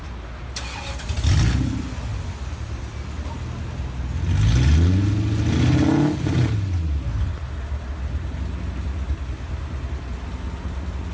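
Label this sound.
car engine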